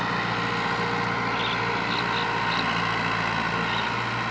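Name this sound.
tractor engine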